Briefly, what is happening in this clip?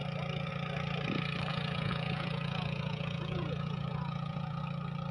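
A small engine running steadily at an even pitch.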